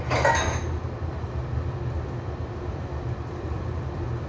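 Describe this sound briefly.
Shallots and garlic frying in a little hot oil in a wok, with scattered crackles and pops of spitting oil over a steady low hum.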